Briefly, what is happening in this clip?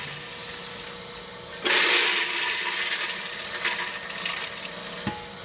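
Corenco grinder running at 1750 RPM with a quarter-inch shredder screen, grinding diced frozen mango.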